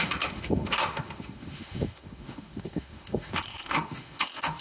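Ratchet wrench with a 1 1/16-inch socket clicking in short runs, with sharp metal clinks as the socket is fitted. Two runs of ratcheting come near the end.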